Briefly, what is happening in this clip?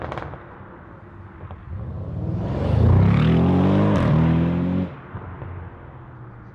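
Two Audi RS6 C7s, each with its 4.0-litre twin-turbo V8, accelerating hard one after the other.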